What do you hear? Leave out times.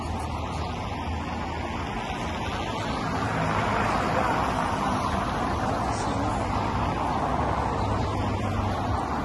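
City street traffic.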